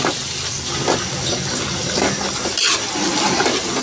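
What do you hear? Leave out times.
Sliced bitter melon, tomato and onion frying in a metal wok with a steady sizzle, and a utensil scraping and clicking against the pan in scattered strokes.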